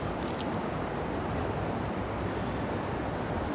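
Steady rush of a flowing river, with one light click about half a second in.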